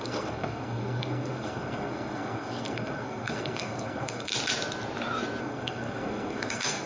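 King crab leg shell cracking and snapping, with a run of sharp cracks about three and a half to four and a half seconds in and the loudest pair near the end.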